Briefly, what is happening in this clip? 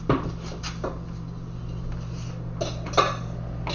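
Blue enamel stockpot and its lid clinking and knocking as the pot is handled and set down on the stove: a scatter of sharp knocks.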